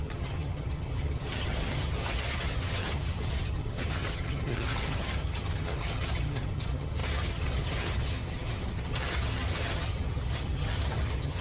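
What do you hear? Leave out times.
Double-decker bus's diesel engine idling at a standstill.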